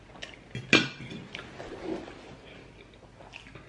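A metal fork clinks sharply once against a ceramic plate about a second in, with a few lighter clicks of cutlery and soft chewing.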